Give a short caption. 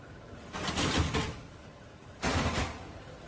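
Flywheel-driven clicker press cutting slipper soles from a red sheet.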